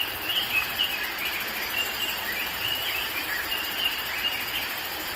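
A bird chirping faintly in a quick run of short high notes, stopping about four and a half seconds in, over near-silent background hiss.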